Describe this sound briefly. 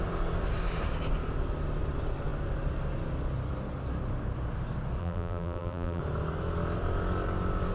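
Motor scooter engine running at low speed with a steady low rumble.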